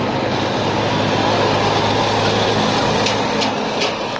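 Small red vintage tractor's engine running steadily as it drives past at low speed, with a few sharp clicks near the end.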